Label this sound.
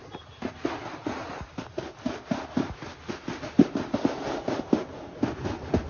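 snow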